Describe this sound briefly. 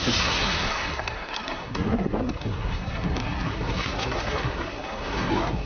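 Wind buffeting the microphone and tyres rumbling over the trail while a mountain bike is ridden, with a few clicks along the way.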